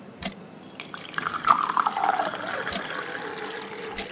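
Water poured from a large plastic bottle into a glass tumbler, the splashing and filling starting about a second in and stopping sharply near the end.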